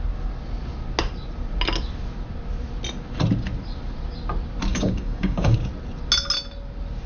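Metal clinks and clanks of drum brake shoes and their springs and hardware being worked off the backing plate, with a few duller knocks. The loudest is a sharp ringing clink about six seconds in.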